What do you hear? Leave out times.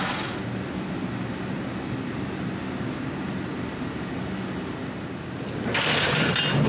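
Heavy vehicle running.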